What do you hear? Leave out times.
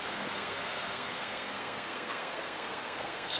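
Steady, even hiss of busy city street traffic, the engines and tyres of passing buses, cars and motorbikes blended together.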